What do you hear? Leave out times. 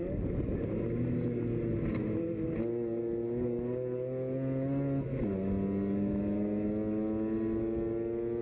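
Mazda RX-7 FC's 13B rotary engine running at racing speed, heard from inside the cabin, its note falling and climbing with braking and gear changes.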